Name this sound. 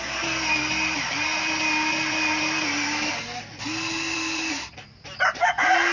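RC excavator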